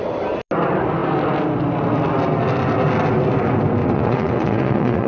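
Loud jet engine noise from a formation of four military jets flying overhead, a dense steady rumble that builds after a brief cut-out in the sound just over half a second in.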